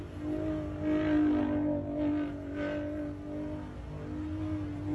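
Ford F-150 Raptor R's supercharged 5.2-litre V8 held at high revs as the truck drives hard on dirt, a steady engine note that swells and eases in loudness.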